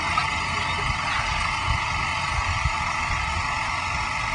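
Steady outdoor shoreline background: an even hiss with a low, irregular rumble, with no distinct event standing out.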